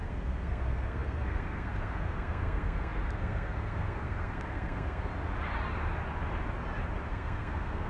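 Road traffic below the balcony: a steady low rumble, with one vehicle passing about five and a half seconds in.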